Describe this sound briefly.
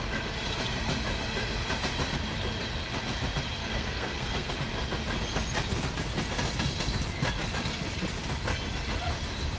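Freight train passing.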